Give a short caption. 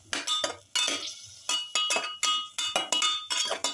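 A spoon stirring chunks of lamb and carrot in a pressure cooker pot, scraping and clinking against the metal sides over and over at a quick, uneven pace, with the pot ringing faintly after the knocks.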